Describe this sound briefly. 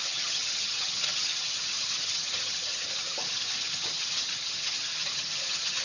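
Crab frying with a steady sizzle in a stainless steel pan over a gas burner, stirred with a wooden spatula.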